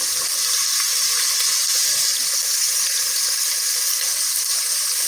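Chopped red onions sizzling in hot oil in a metal sufuria pot: a steady hiss with a few faint pops.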